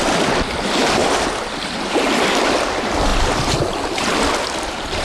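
Wind buffeting the microphone, with small waves lapping at the rocky shoreline.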